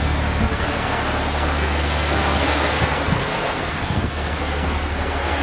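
Wind buffeting the microphone and sea water rushing along the hull of a sailing yacht under way, a steady noise with a low hum underneath.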